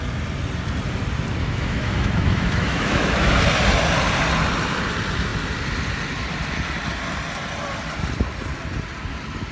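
Road traffic: a vehicle passing on a nearby road, its noise swelling to its loudest about three and a half seconds in and then fading, over a steady low rumble of wind on the microphone.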